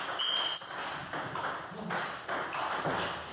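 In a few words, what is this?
table tennis ball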